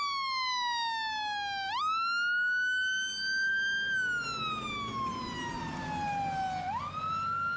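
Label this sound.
siren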